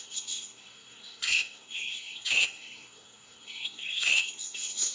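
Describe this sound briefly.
Budgerigar chirping and chattering, a pet budgie calling back to recorded budgie flock calls played from a laptop. The chirping is continuous.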